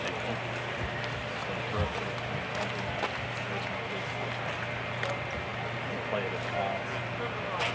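Indistinct, low voices of people talking at a distance over steady outdoor background noise, with a steady low hum and a few faint clicks.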